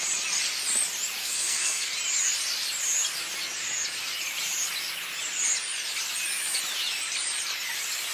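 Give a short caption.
A flock of many small birds chirping and chattering all at once in a dense hedge, a continuous mass of overlapping high chirps without a pause.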